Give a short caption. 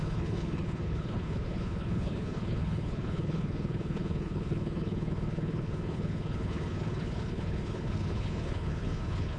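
Tour helicopter's turbine engine and rotors running, a steady, unbroken drone with a low hum.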